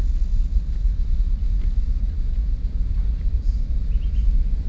保安街二段267巷2弄, Shulin District, New Taipei City - Birds with high-speed rail
Birds with high-speed rail, The high-speed train traveling out from the tunnel after., Binaural recordings